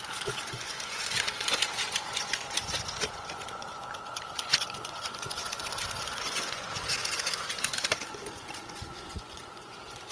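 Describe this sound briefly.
A 16mm-scale live-steam narrow gauge model locomotive running past with a train of wagons on a garden railway.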